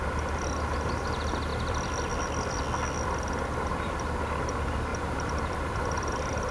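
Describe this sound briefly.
Outdoor ambience with faint, repeated high-pitched insect chirping from the grass over a steady low rumble.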